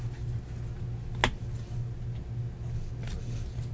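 Trading cards being handled, with faint ticks and one sharp click about one and a half seconds in, over a steady low hum.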